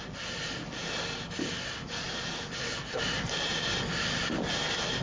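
A man breathing hard in pain, in and out every second or so, with a few short gasps.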